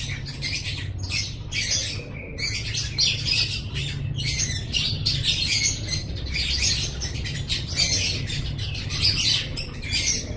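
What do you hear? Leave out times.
Lovebird 'ngekek'.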